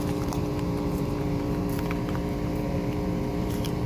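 A steady machine hum with a constant pitch and a low rumble beneath it. Over it come a few faint, crisp clicks as a sulcata tortoise bites and chews raw zucchini sticks.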